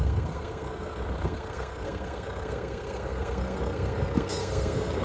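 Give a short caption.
Mustang 2066 skid steer's Cummins diesel engine idling steadily.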